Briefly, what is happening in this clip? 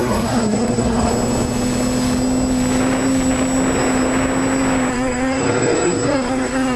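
TBS Discovery Pro quadcopter's electric motors and propellers running steadily in flight, a steady whine heard from the camera on board.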